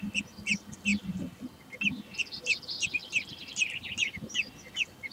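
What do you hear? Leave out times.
Eurasian blackbird nestlings begging.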